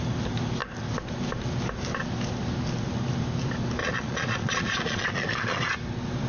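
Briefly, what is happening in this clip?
A knife cutting through a cheeseburger's toasted bun and patty. A few sharp taps come first.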